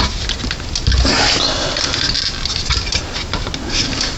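Hands fitting a capacitor and its wire connector tabs into a plastic fence-charger case: faint, irregular light clicks and taps of plastic and metal parts being handled.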